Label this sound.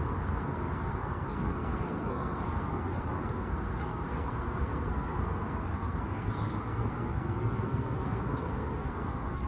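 outdoor ambience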